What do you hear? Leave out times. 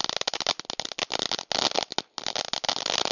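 Black Cat firework fountain crackling: a dense, rapid crackle of many small pops from its crackling stars.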